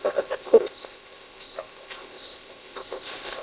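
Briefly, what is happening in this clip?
Free-ranging chickens, a rooster and hens, foraging in dry leaf litter: rustling and pecking come in bursts, with soft clucks among them.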